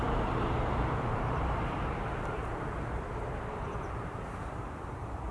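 Low rumbling background noise, loudest at first and fading gradually from about one and a half seconds in.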